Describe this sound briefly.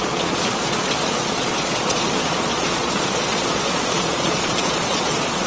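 Steady rain: an even hiss with a light patter of individual drops.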